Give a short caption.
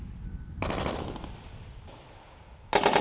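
Belt-fed machine guns firing short bursts of automatic fire.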